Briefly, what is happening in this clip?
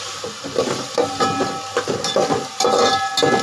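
Metal slotted spoon scraping and clanking against an aluminium pot as tomatoes, green chillies and peas are stirred, with the frying food sizzling.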